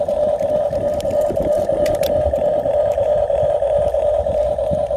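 Huina 1550 radio-controlled excavator running, its small electric motors and gears giving a steady whirring whine over a low rumble, with a few light clicks.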